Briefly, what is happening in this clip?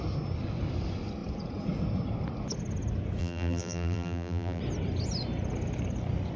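Open-air ambience.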